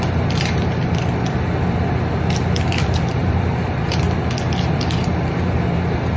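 Water heating in a frying pan around a block of instant yakisoba noodles, giving off scattered small pops and crackles over a steady low hum.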